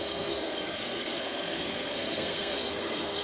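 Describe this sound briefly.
Electric air pump running steadily, blowing air through a hose into the valve of a large vinyl inflatable as it fills: a constant whooshing motor noise with a steady whine.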